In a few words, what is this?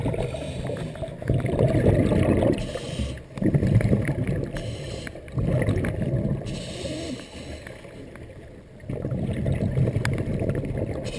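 scuba regulator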